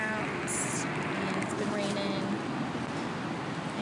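Steady outdoor background noise of rain and road traffic, with a brief faint voice right at the start.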